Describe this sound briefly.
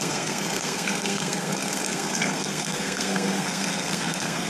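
Potato wedges sizzling steadily in hot olive oil in a frying pan, with small clicks of a fork turning them over.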